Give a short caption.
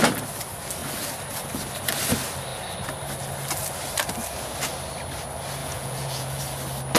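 A cardboard box being cut open and unpacked by hand: flaps and cardboard scraping and folding, with plastic packing crinkling and scattered sharp knocks and clicks. A steady high insect drone runs underneath.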